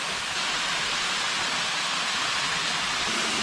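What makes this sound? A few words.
water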